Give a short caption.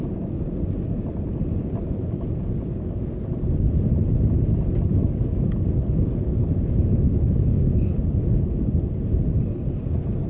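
Wind buffeting the microphone of a bicycle-mounted camera while riding along a paved road, with tyre and road rumble.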